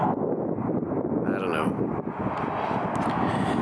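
Wind buffeting the camera microphone in a low, uneven rumble, with a brief murmur of voice about one and a half seconds in.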